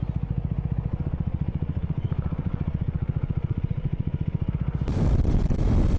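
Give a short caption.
Motorcycle engine idling with a rapid, even exhaust pulse.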